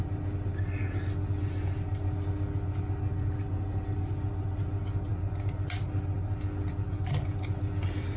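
A teaspoon stirring stock into water in a plastic measuring jug, with light clicks about six and seven seconds in, over a steady low kitchen hum.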